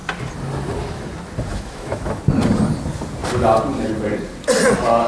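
A few faint knocks, then a sharp thump about two and a half seconds in, then a man's voice starting to speak at the microphone.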